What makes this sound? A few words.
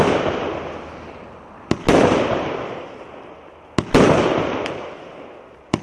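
fireworks cake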